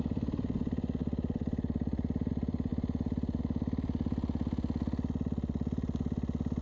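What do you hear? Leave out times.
Kawasaki KX450F motocross bike's single-cylinder four-stroke engine running at a steady pitch.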